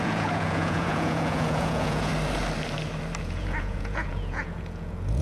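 BMW 540i's V8 with a six-speed manual running at low revs as the car rolls away, then revved hard near the end, its pitch sweeping quickly upward as a burnout begins.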